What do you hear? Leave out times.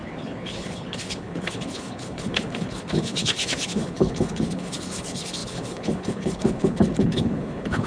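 Paintbrush bristles dabbing and scrubbing paint onto paper in short, repeated strokes, faint.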